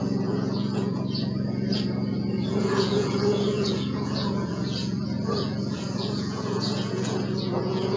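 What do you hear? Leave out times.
Honeybees buzzing in a steady low hum, with a nearer bee's higher hum swelling and fading several times. Birds chirp repeatedly in the background.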